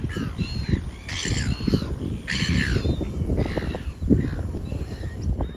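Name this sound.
gull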